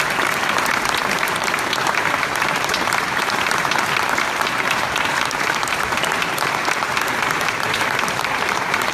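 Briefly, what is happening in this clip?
Audience applauding: a dense, steady clapping of many hands with no break.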